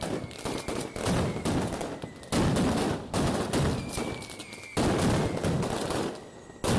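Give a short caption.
Mascletà: a dense, continuous barrage of firecracker bangs (masclets) going off in rapid succession at ground level.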